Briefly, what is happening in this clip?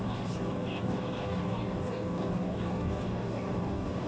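Cabin sound of a 2003 New Flyer DE40LF diesel-electric hybrid bus (Cummins ISB diesel with Allison EP40 hybrid drive) cruising at freeway speed. It is a steady drone with a constant whine above it and light rattles.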